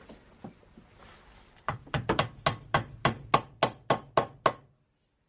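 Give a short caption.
A small hammer knocking a turned white oak plug down into the hole of a cast-iron drill press table.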